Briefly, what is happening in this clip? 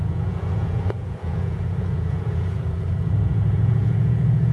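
Hummer H3's 3.7-litre inline-five through a Magnaflow performance exhaust, pulling through deep mud.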